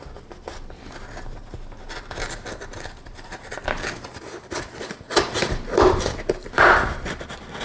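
Cardboard mailing box being torn open by hand: faint rustling at first, then louder tearing of cardboard in the last few seconds, with two sharp cracks about six and seven seconds in.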